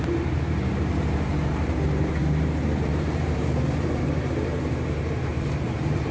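Steady drone of a vessel's engine under way, with wind and sea noise over it.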